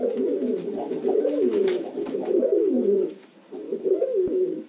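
Domestic pigeons cooing: low, warbling coos that overlap, with a short break about three seconds in before they resume.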